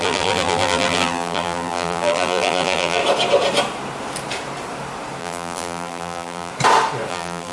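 Hand file rasping back and forth on the rusted steel rear brake bracket, cleaning rust off where the brake pads sit. The strokes come in two quick runs and stop about three and a half seconds in. A single sharp knock follows near the end.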